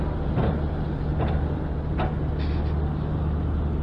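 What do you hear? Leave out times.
Steady low engine hum aboard a river cruise ship.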